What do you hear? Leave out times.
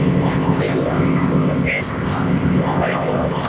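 A car engine idling steadily, with indistinct voices of people talking in the background.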